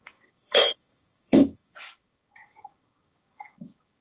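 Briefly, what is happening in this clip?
Someone taking a drink from a cup.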